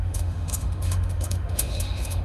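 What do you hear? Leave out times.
Small scattered clicks and ticks of wire leads and metal terminals being handled in a well-pump pressure switch, over a steady low rumble.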